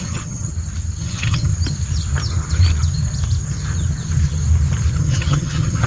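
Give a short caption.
Insects, crickets by the sound, chirring steadily in the background as one continuous high note, over an uneven low rumble.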